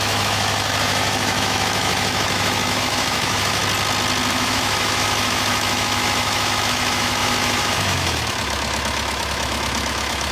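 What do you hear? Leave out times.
Case 300 diesel tractor engine running steadily as the tractor is driven.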